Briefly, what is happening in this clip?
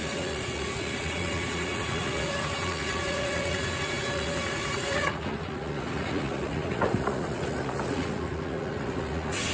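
Circular sawmill sawing poplar logs: the blade running in the cut with a loud, steady noise and a constant hum underneath.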